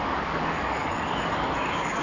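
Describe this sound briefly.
Great tit fledgling begging: a very high, thin call that starts faint.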